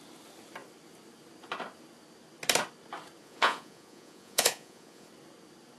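A handful of sharp clicks and taps, about six, the three loudest spaced roughly a second apart near the middle, over a faint steady background.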